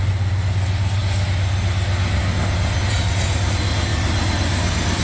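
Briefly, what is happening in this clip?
A freight train's autorack cars rolling past.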